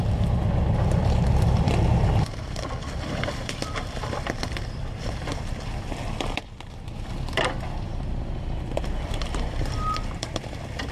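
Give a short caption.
Cars crawling down a brushy dirt trail: a low engine hum with twigs and brush snapping and crackling under the tyres and against the bodywork.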